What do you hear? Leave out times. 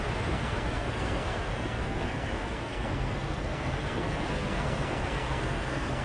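Volvo car driving through deep flood water: water rushing and splashing against the body over the steady drone of the engine.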